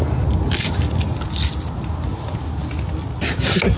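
A kitchen knife cutting through raw vegetables on a wooden cutting board: a few crunching cuts and knocks of the blade on the board, the loudest near the end, over a low steady rumble.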